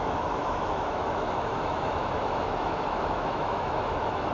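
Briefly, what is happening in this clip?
A lathe running steadily while an aluminum honeycomb and resin pen blank is hand-sanded with 240-grit sandpaper.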